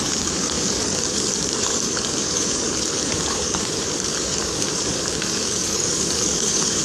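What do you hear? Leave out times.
A thick steak sizzling in a frying pan on a gas-canister camping stove.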